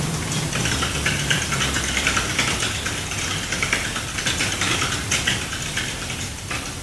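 Hamster running in its exercise wheel: faint, rapid ticking and pattering of feet and wheel, stopping near the end.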